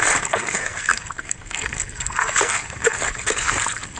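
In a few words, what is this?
water splash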